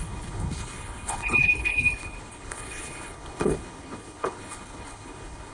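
An aftermarket keyless smart alarm on a Mitsubishi Lancer (Proton Inspira) chirps twice with short high beeps as it unlocks on the driver's approach. A little over a second later comes a loud clunk from the driver's door being opened, then a lighter click.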